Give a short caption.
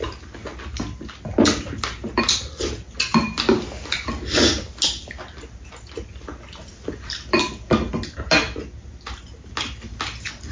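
Spoons and chopsticks clinking against ceramic bowls and the stew pot, with chewing between.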